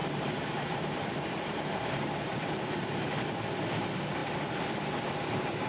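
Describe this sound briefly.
Cessna 172's piston engine and propeller running steadily, heard from inside the cabin with airflow noise, on final approach to land.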